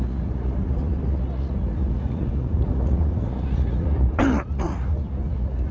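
Steady low outdoor rumble with background voices. About four seconds in, a person's voice gives two short bursts, each falling in pitch.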